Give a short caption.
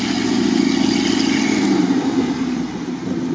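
Jeep Grand Cherokee WJ's engine working hard as the lifted 4x4 pushes through deep mud.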